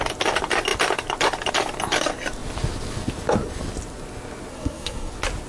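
A quick run of sharp plastic clicks and rattles as the battery compartment of a Shure PG2 handheld wireless microphone is opened and its 9-volt battery is pulled out, followed by two single sharp clicks.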